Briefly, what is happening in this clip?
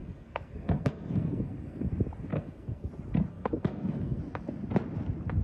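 Aerial fireworks shells bursting in quick succession.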